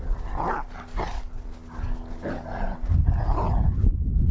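Two dogs play-fighting, giving about four short rough growls and barks as they wrestle and chase, with a low rumble starting near the end.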